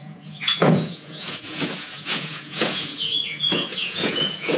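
A litter picker rummaging through a black plastic bin bag of collected rubbish: rustling plastic and clicks, loudest just over half a second in. Birds chirp near the end.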